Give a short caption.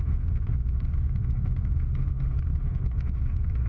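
Car engine running while driving, heard from inside the cabin as a steady heavy low rumble whose note rises and falls a little with the throttle.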